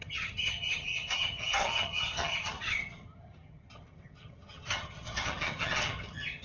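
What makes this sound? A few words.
parakeet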